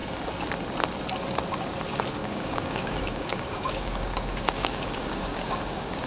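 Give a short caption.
Rain falling steadily, with scattered sharp taps of individual drops landing close to the microphone.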